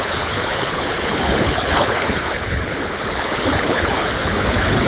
Recording of waves at the beach. This has been done simultaneously on two pairs of microphones: MKH 8020 and DPA 4560.
This one is recorded with a pair of Sennheiser MKH 8020, 17cm AB, on Sound Devices MixPre-6 II.
województwo pomorskie, Polska, 30 September 2021